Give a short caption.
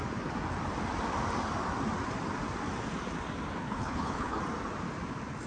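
Road traffic beside a street: cars driving past, rising and falling in level as each one passes.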